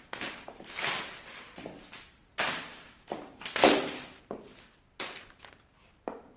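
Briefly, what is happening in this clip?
High-heeled shoes stepping on, crumpling and tearing sheets of paper on a tiled floor: a quick run of crunching, rustling paper sounds.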